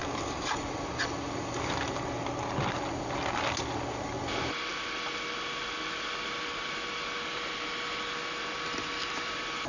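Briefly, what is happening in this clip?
Steak sizzling as it sears in a hot stainless-steel pan on an induction cooktop.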